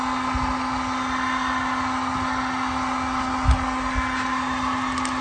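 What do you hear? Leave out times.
Electric heat gun running steadily, a constant fan-motor hum, heating the adhesive behind a stick-on badge.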